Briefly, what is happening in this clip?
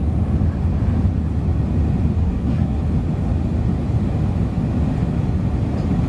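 Steady low rumble of cabin noise inside an Airbus A380-841 on approach: engine and airflow noise from its Rolls-Royce Trent 970 engines, even and unbroken.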